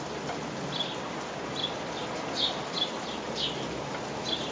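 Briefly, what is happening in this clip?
Steady rain falling.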